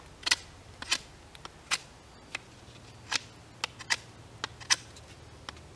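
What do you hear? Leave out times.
Knife blade whittling a wooden stick.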